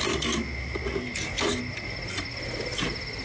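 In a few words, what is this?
plastic toy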